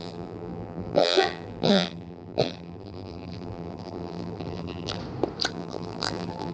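A boy coughing three times in quick succession about a second in, the last cough weaker, followed by a few faint clicks.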